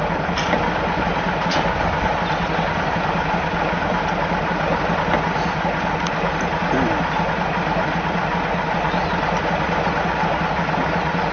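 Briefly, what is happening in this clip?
Small diesel shunting locomotive idling steadily.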